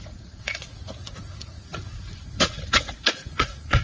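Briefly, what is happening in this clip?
Wooden pestle pounding red chilies and garlic in a wooden mortar.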